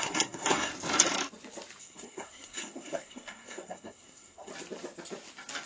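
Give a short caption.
Domestic chickens clucking now and then.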